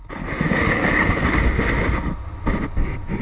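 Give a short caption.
Camera handling noise: fingers gripping, tapping and rubbing on the camera right at its microphone. It makes a string of irregular knocks and clicks.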